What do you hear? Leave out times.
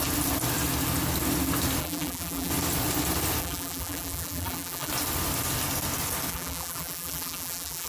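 Shami kebabs shallow-frying in hot oil in a nonstick pan: a steady sizzle full of small spitting crackles, with now and then a tap of a spatula against the pan, over a faint steady hum.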